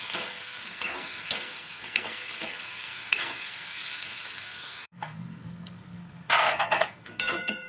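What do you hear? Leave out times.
Mushroom pieces sizzling in oil in a metal kadhai, with a steel spatula scraping and knocking against the pan as they are stirred.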